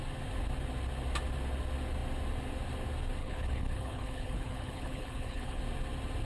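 Steady low rumble of a car's engine and road noise, heard from inside the vehicle through a dashcam microphone. A faint brief click comes about a second in.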